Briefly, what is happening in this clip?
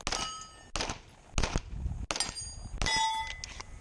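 A shot timer's start beep.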